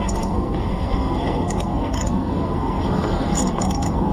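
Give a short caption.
Spinning reel being wound in as a small fish is brought to the boat.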